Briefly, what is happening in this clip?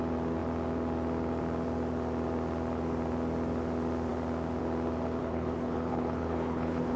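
Airboat engine and propeller running at a steady speed: a constant hum held at one pitch, with a strong low tone.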